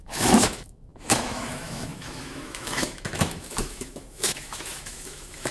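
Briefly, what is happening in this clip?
Cardboard shipping box being opened and unpacked: cardboard flaps and packing rustling, scraping and tearing in a string of noisy bursts, with a few sharp knocks and clicks.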